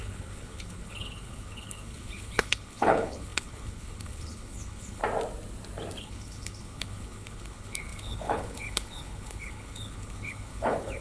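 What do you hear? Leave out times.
Knife cutting on a wooden stump block: sharp, scattered clicks as the blade meets the wood.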